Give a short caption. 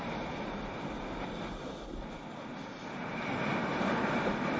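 Wind rushing over an action camera's microphone and the scrape of edges on packed, groomed snow during a fast run down a slope.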